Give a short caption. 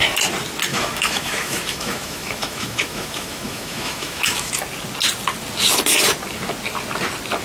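A person chewing food up close.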